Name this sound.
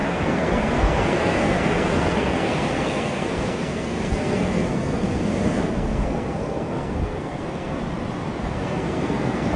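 ocean waves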